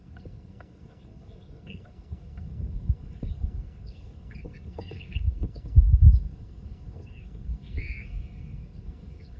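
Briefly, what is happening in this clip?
Low rumbling noise of wind and handling on the microphone.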